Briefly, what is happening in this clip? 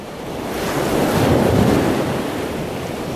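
Ocean surf.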